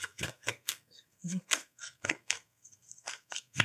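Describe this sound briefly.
A deck of tarot cards being shuffled by hand: bursts of rapid crisp clicks as the cards run together.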